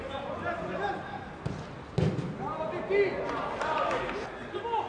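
Footballers shouting to each other across the pitch, with the sharp thud of a football being kicked about two seconds in.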